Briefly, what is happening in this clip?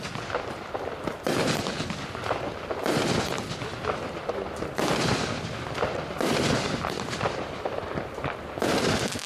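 A 255-shot compound fireworks cake firing.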